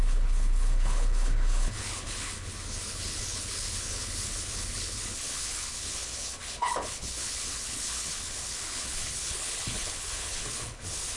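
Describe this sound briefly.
A cloth rag rubbing and wiping across the sanded wooden deck of a skiff, a soft steady scrubbing that clears dust from the surface before priming.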